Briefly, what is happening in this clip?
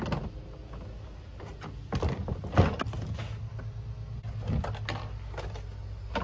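Hard plastic panels of a compost bin knocking and clicking as they are pressed together and bolted, in irregular sharp knocks.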